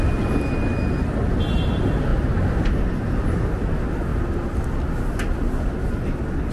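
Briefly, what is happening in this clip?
City street traffic: a steady, loud rumble of passing vehicles.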